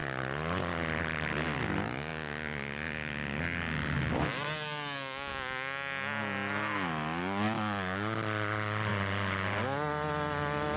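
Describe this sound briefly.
Motocross bike engines revving hard, their pitch climbing and dropping over and over as the bikes race past and accelerate out of corners.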